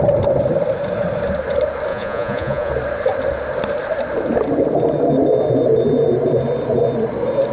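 Underwater sound picked up by a camera in its housing while scuba divers work nearby: a steady muffled rumble with crackling bubbles, loudest right at the start.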